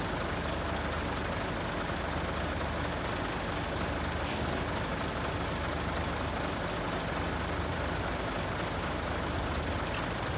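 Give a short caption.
Scania truck's diesel engine running steadily to power the Hiab 220-5 B loader crane's hydraulics as the boom folds.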